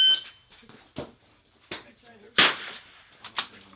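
A competition shot timer gives one short start beep. It is followed by a few light clicks and knocks and one loud, sharp .22 LR rifle shot about two and a half seconds in, with another sharp click near the end.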